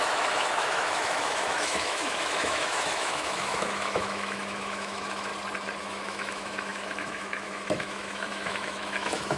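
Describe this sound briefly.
Raw chicken pieces sizzling as they fry in hot butter with onions and garlic in a steel pot, stirred with a wooden spoon, with a few sharp knocks of the spoon against the pot.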